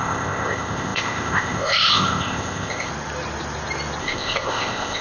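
Insects singing steadily at one high pitch over a low hum. A short burst of chirping notes comes about one and a half seconds in, just after a single click.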